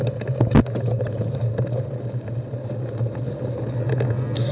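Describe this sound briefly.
Carbon 6Fattie mountain bike rolling over a rocky dirt singletrack, heard from a handlebar-mounted camera. The tyres and frame make a steady rumble and rattle, with frequent sharp knocks as the wheels hit stones.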